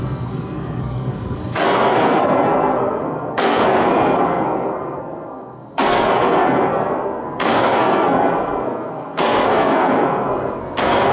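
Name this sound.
bangs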